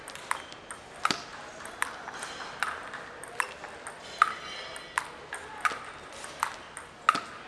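A table tennis ball in a long rally, making about a dozen sharp clicks at an even pace, a little more than one a second, as it strikes the paddles and bounces on the table in turn.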